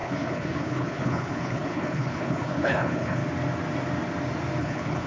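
Shredded potato deep-frying in hot oil in a steel kadai, a steady sizzle of bubbling oil, with one short sound about two and a half seconds in. The oil is still bubbling strongly, the sign that the potato has not yet finished frying.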